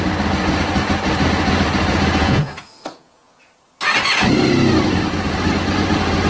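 Honda RC45's 750 cc V4 engine on a cold start with the choke on. It runs for about three seconds, the revs lift briefly and it dies; about a second later it fires again and keeps running. This is the cold-starting fault: it catches and then peters out, and more throttle makes it worse.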